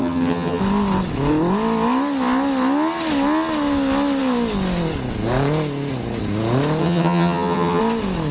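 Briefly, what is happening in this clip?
Suzuki RF600 inline-four motorcycle engine powering an off-road buggy, revving up and down over and over as it is driven.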